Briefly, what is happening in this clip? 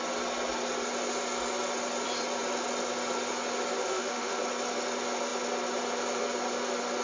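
Death Star hot-air popcorn maker running: its fan motor blows hot air with a steady hum and a held tone. A few faint ticks sound now and then.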